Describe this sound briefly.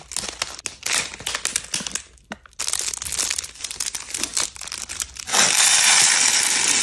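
Plastic zip bag of green hard wax beads crinkling as it is handled and opened, with the small beads rattling and spilling into a wax warmer's metal pot.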